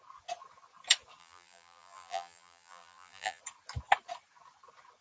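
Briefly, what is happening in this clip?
Stylus tapping and clicking on a graphics tablet while painting: about a dozen irregular sharp clicks.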